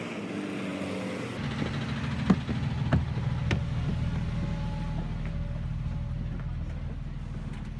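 School bus engine idling steadily, heard first beside the bus and then from inside as someone climbs aboard. A few sharp knocks about two to three seconds in as feet land on the bus's metal steps.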